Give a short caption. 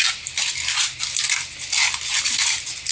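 Aluminium foil crinkling as it is peeled open by hand: a faint, irregular run of small crackles.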